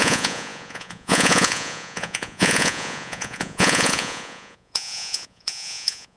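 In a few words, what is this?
impact wrench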